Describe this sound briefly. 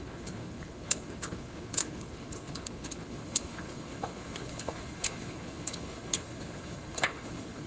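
Light metallic clicks and clinks at irregular moments.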